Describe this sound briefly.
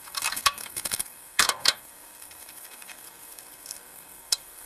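Socket wrench working the single nut on top of a tractor's centrifugal oil filter cover: scattered metallic clicks and clinks.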